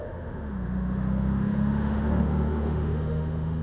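Car driving past through the intersection: engine and tyre noise swell about a second in and ease off toward the end, over a steady low traffic hum.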